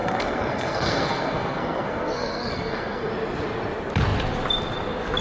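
Table tennis rally: light clicks of the celluloid ball off paddles and table, with short high squeaks in the second half and one loud thump about three and a half seconds in.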